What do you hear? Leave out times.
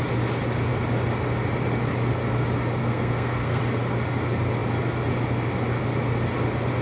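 A steady low mechanical hum with a faint noise bed, unchanging throughout.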